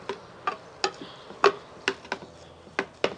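Metal potato masher knocking against a terracotta clay bowl while mashing boiled potatoes: sharp, irregular clacks, about three a second.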